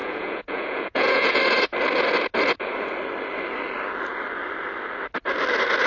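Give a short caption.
Medium-wave radio static and hiss from a portable receiver's speaker as it is tuned up the band, cut by brief silences as the audio mutes between frequency steps.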